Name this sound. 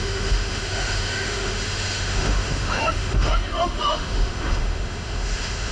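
fishing boat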